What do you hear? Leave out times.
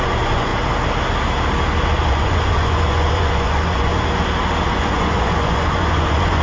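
DAF XF105 tractor unit's Paccar 510 six-cylinder diesel engine idling steadily.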